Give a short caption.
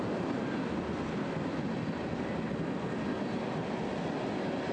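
Freight train of tank cars rolling past at close range: a steady, loud rumble and clatter of steel wheels on the rails, with faint thin high tones over it.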